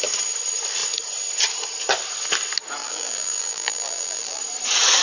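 Forest ambience dominated by a steady high-pitched insect drone, broken by a few sharp clicks and, near the end, a brief rustling hiss.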